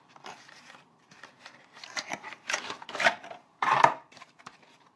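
Cardboard box sliding out of a clear plastic sleeve and being handled, with a series of short scrapes and rustles of cardboard and plastic. The loudest comes about four seconds in.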